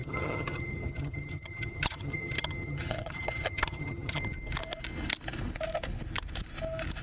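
Moving car heard from inside the cabin: a steady low rumble of engine and road, with irregular small clicks and jangles. A high-pitched tone holds, with short gaps, for the first five seconds or so. In the second half a short beep comes about once a second.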